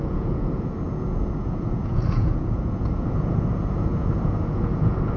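Steady road and engine rumble inside a moving car, picked up by a dashcam's microphone. It starts abruptly just after the start and cuts off abruptly at the end.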